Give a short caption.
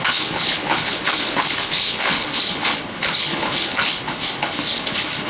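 A kitten batting at a plastic track toy with a fluffy mouse on a spring wire, making faint, irregular clicks and taps that come in quick flurries.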